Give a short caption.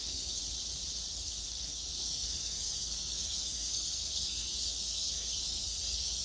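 Chorus of cicadas in the trees.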